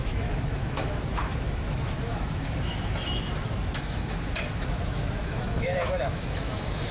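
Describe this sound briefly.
Liver frying in hot oil on a large flat tawa: a steady sizzle, with sharp clicks of a metal spatula striking and scraping the pan.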